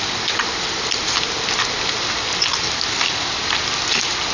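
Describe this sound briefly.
A burger being eaten from its foil wrapper: scattered soft clicks and crinkles of the foil being handled.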